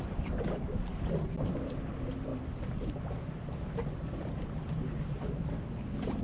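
Wind buffeting the microphone over water lapping against a small boat's hull and the bridge pilings, with a few faint clicks.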